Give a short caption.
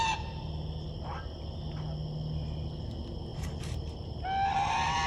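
Chinese goose honking.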